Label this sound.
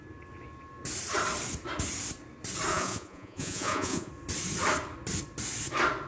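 paint sprayer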